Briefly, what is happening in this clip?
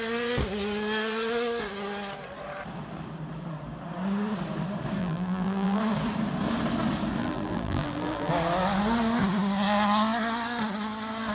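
Turbocharged four-cylinder World Rally Car engines at full throttle, accelerating hard through the gears: the pitch climbs and drops back at each quick upshift, over and over, with sharp cracks at a couple of the shifts.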